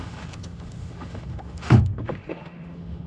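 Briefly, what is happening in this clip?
Irregular knocks, bumps and short scrapes on a canoe as gear and people shift in the boat, over a steady low hum.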